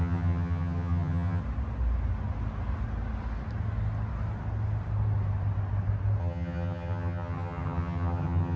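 Low, steady vehicle engine rumble with traffic noise, growing somewhat stronger around the middle and then easing.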